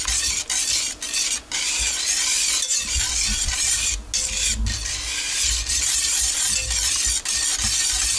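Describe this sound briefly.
Wire whisk stirring melting butter, milk and sugar in a stainless steel pot, the wires scraping and tapping unevenly against the metal over a steady hiss.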